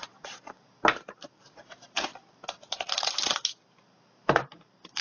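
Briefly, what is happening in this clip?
A sealed trading card pack being torn open and handled: crackling of the wrapper and packaging in two longer stretches, between sharp clicks and taps as it is pried apart.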